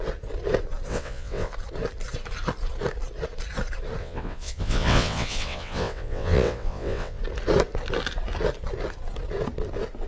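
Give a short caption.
White ice being bitten and chewed: a dense, continuous run of crunching and crackling.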